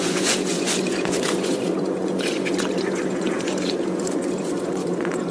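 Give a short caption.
Water pouring and trickling steadily through bamboo tubes into a mud hole, with a few short sharp clicks scattered through it.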